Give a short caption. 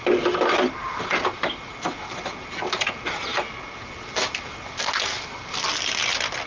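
Irregular plastic clicks, knocks and rattles as the clear dust cup of a Bissell PowerForce upright vacuum is handled and fitted back onto the machine, with the motor off.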